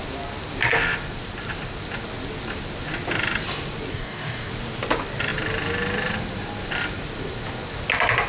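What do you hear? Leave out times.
Floppy disk drive clicking and whirring as a TRS-80 Model I boots LDOS from a double density disk.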